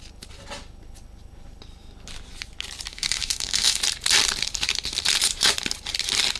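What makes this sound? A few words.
card pack wrapper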